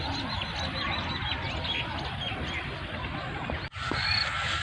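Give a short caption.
Birds calling over open farmland.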